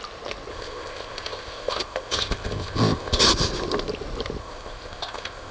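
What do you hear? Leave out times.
Water lapping and gurgling against a small paddled boat, with scattered small knocks.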